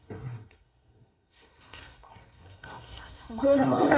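A pet dog making a short low sound, followed by faint small noises. Speech begins near the end.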